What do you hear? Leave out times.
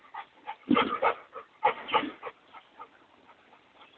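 Large dogs (a Saint Bernard and a Neapolitan Mastiff) panting at play, in a run of short, quick breaths.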